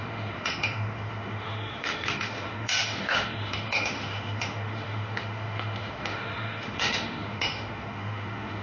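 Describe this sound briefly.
Steel spoon clinking and scraping against a steel bowl and small steel kulfi moulds as the ice-cream mixture is scooped into them. About a dozen scattered, irregular clinks, over a low steady hum.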